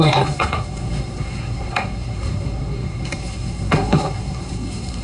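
Tamagoyaki frying in a square pan over a gas flame: steady low burner rush and sizzle, with a few sharp knocks of a wooden board and utensils against the pan, the loudest about three and a half seconds in.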